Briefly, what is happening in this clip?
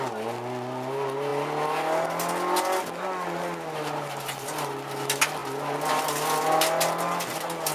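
Rally car engine heard from inside the cabin, running hard and changing pitch with the gear changes.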